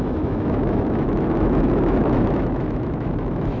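Deep, steady noise of the Space Launch System rocket in flight, climbing on its four RS-25 core-stage engines and two solid rocket boosters.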